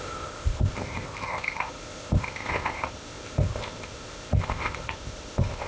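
Adhesive tape runner drawn in short strokes along the back of a cardstock border, with soft knocks and paper handling against the cutting mat.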